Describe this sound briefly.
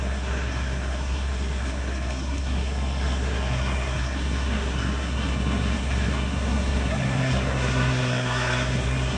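Kubota BX23S compact tractor's three-cylinder diesel engine running steadily as the tractor works.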